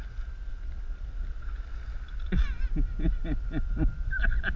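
Wind rumbling on the camera microphone over a small boat, with a thin steady high whine throughout. From about halfway, a man's voice gives a quick series of short falling calls.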